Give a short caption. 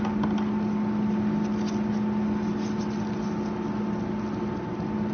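A steady electrical hum from equipment in a small room.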